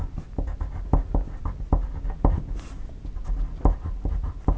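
A Crayola Swirl wax crayon being rubbed on paper to swatch a colour: faint, with many short, irregular strokes.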